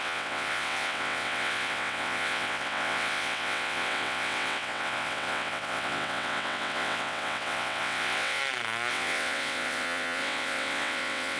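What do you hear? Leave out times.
Taipan Tyro 1.9 cc model diesel engine running at high speed with a steady buzz.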